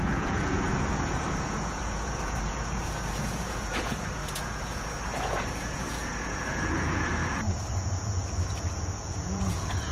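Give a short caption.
Steady high-pitched insect chorus beside a stream, with scattered faint clicks and knocks.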